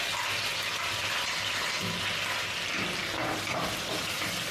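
Oil sizzling steadily in a wok with tomato pieces over a low flame, as ground spice paste goes in and a wooden spatula stirs it through. A few light scrapes and knocks sound over the sizzle.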